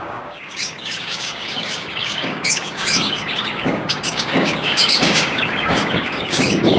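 Birds chirping, a dense run of short high calls overlapping one another, starting about half a second in.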